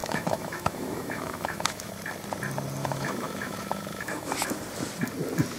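A baby hedgehog lapping liquid from a china plate: faint, quick wet licking clicks, about three a second.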